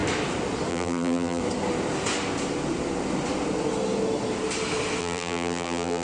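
Rib rolling machine running as its grooved steel rollers press strengthening ribs into a rolled stainless steel water-tank shell: a steady mechanical hum with a few low steady tones and irregular sharp clicks.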